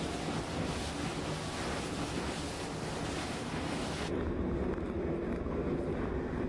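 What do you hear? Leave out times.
Loud, steady rush of running water in a cave passage.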